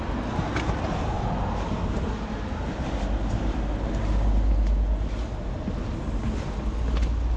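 Wind buffeting the microphone of a camera on a moving bicycle: a deep, steady rumble that swells about halfway through and again near the end.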